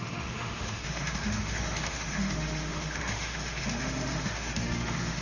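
Steady rush of flowing water, an even hiss that holds at one level throughout.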